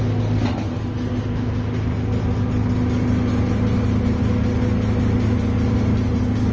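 Steady machinery hum of a running rotary drum screen fed by a double diaphragm pump, with a fast, even ticking over the top. A faint knock about half a second in as the screen's cover is lifted.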